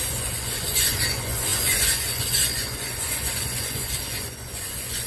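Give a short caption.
Freight train wagons rolling past close by at speed.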